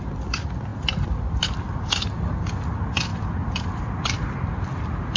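Footsteps on a paved path: short crisp shoe scuffs at a steady walking pace of about two a second, over a low rumble, with a louder bump near the end.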